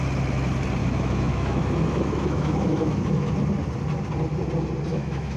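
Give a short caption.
Diesel engine of a ballast-laden tipper truck running on rail wheels.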